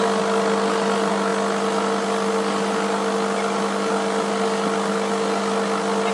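Aquarium pump humming steadily: a faint, even hum over a soft hiss.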